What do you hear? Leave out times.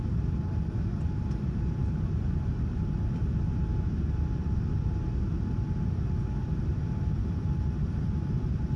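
Boeing 787-9 airliner cabin noise in flight: a steady rumble of engines and airflow, with a faint steady whine just under 1 kHz.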